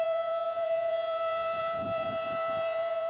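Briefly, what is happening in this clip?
Federal Signal 2001-DC outdoor warning siren sounding a loud, steady tone during its routine monthly test. The pitch holds without rising or falling while the rotating horn sweeps around, and the loudness rises and falls slightly as it turns.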